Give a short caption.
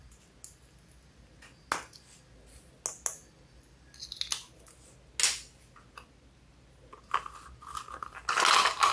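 Small plastic glitter containers being handled.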